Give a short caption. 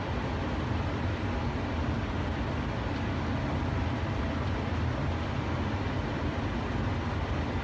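Ride noise of a cable-drawn Doppelmayr Cable Liner people-mover car heard from inside the cabin as it runs along its guideway.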